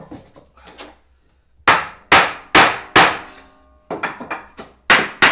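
Hammer striking a wooden offcut held against the edge of a tongue-and-groove chipboard floor board, knocking the board tight where one end has not closed up. Four sharp blows about half a second apart start about two seconds in, then a few lighter taps and two more sharp blows near the end.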